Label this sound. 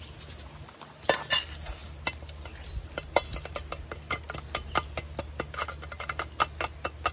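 water tap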